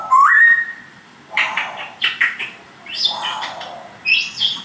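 African grey parrot vocalising: a whistle that steps up in pitch at the start, then bursts of short chirps and squawks.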